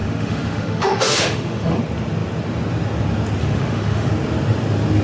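A person sneezing once, a short sharp burst about a second in, over a steady low hum.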